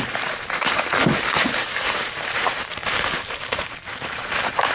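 Plastic bubble wrap crinkling and crackling as it is handled and pulled around a wrapped part, in irregular bursts that are loudest about a second in and die away near the end.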